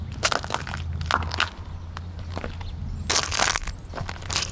cracking walnuts underfoot
Stepping on walnuts. Tascam dr100 mkiii.
crack, cracking, crunch, crunchy, stepping, walnuts